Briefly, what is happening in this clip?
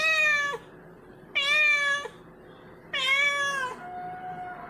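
A cat meowing over and over.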